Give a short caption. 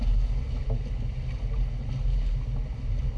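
Wind rumbling and buffeting on the microphone of a pole-mounted camera on a small sailing catamaran under way, mixed with the rush of water along the hulls. The rumble is steady but gusty, with no engine.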